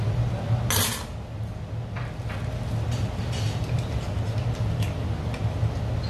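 Metal chopstick clicking and scraping against a steamed oyster's shell while picking out the meat, with two sharper clinks, about half a second in and near the end. A steady low hum runs underneath.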